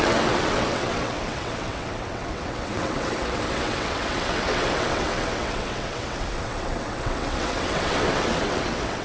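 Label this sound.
waves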